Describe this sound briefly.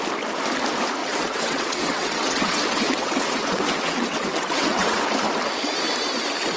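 Fast creek water rushing over a riffle close by, a steady, even rush.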